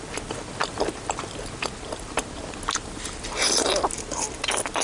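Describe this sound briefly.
Close-up chewing and mouth sounds of a person eating pork curry and rice by hand, with many small smacking clicks and a few louder bites and crunches.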